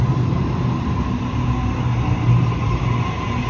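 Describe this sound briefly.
Sydney Trains double-deck electric train pulling into the platform and slowing to a stop, with a steady low hum and rumble.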